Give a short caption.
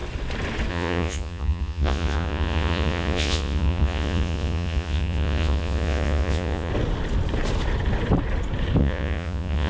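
Downhill mountain bike running fast over a rough dirt trail: wind buffeting the microphone over the rattle of the bike, with frequent knocks and clatter as it hits bumps and rocks.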